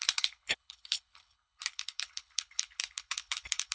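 Rapid, irregular clicking and tapping from a white Posca paint pen being worked to flick white paint splatters onto a card, with a short pause about a second in.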